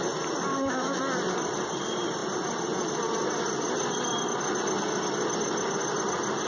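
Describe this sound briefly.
Honeybee colony buzzing steadily around an opened hive as its frames are worked, with a steady high whine behind and a few brief knocks.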